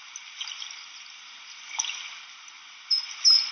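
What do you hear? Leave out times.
Outdoor nature ambience.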